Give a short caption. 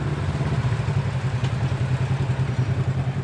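The engine of a side-by-side off-road vehicle running while driving a dirt trail, heard from on board over a steady rushing of tyre and wind noise.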